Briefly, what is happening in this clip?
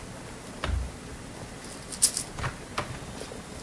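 Kittens clambering and batting hanging toys on a cat play tree: scattered scratches, rustles and light clicks.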